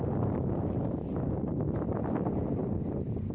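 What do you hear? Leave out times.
Wind buffeting the camera's microphone in a steady low rumble, with scattered small ticks and knocks over it.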